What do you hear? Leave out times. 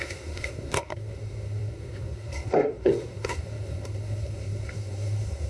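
A Basin White bath bomb dropped into bathwater.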